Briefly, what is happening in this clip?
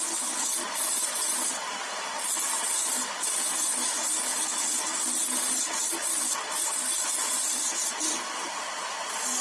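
Wood lathe running while a hand-held turning chisel cuts the spinning wooden spindle. The cut gives a hissing, scraping sound that starts and stops with each pass of the tool, over the lathe's steady hum.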